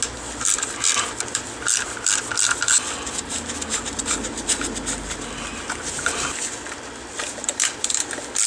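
Small hand ratchet clicking in bursts as screws are backed out of a Duramax fuel filter head, with a quieter stretch in the middle.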